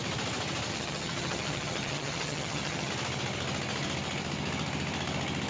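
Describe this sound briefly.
Sawmill band saw running: a loud steady hiss over a low motor hum.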